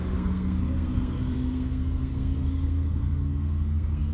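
A car engine idling, a steady low hum that holds an even pitch.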